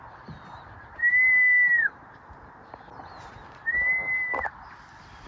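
Two long, level whistled notes, each just under a second: the first bends down at its end, and the second is cut off by a sharp knock.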